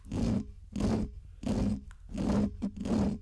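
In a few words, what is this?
mic scratching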